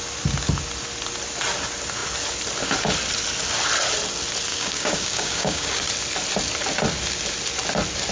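Potato and chickpea paste sizzling as it fries in hot oil in a frying pan, the sizzle growing about one and a half seconds in. A spatula scrapes and knocks against the pan now and then as the paste is stirred in.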